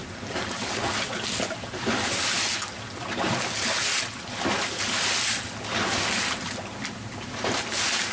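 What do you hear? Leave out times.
A small boat's engine running steadily at low speed, with wind gusting on the microphone and water splashing.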